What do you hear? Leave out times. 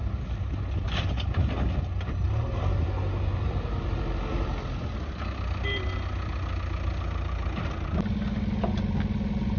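JCB backhoe loader's diesel engine running under load while it digs and moves earth, with scattered knocks of stones and the bucket.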